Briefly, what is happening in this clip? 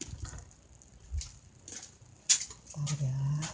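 Scattered light clicks and knocks of kitchen utensils and a stone mortar and pestle being handled.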